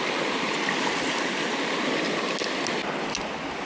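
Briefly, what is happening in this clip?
Steady outdoor background hiss.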